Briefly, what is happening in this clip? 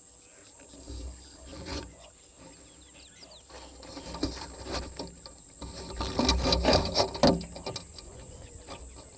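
Vervet monkeys handling and clambering over a wildlife camera and its microphone: scratching, tapping and bumping on the housing, with rumbling handling thuds.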